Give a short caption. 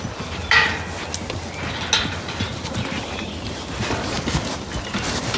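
Zwartbles sheep bleating: two long, quavering bleats.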